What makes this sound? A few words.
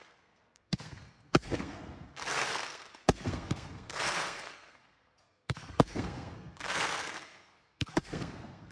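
fireworks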